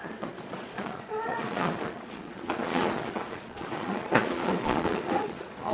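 A large cloth drawstring bag rustling and being handled as small children pull at it and reach inside, with a few sharp knocks and rustles and a brief soft child's voice about a second in.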